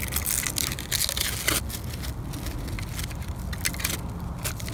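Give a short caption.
Clear plastic packaging bags crinkling and crackling in the hands as they are opened and handled.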